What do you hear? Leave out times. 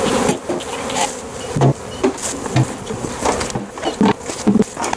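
Honey bees buzzing in a dense cloud, with repeated sharp wooden knocks as a screen frame covered in clustered bees is banged against a hive box to shake them off into it.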